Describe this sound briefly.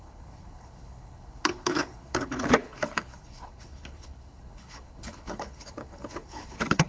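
Hard plastic parts of a Peugeot 207 rear tail light (lens housing and bulb holder) being handled: an irregular string of sharp clicks and knocks with short scraping and rubbing between them.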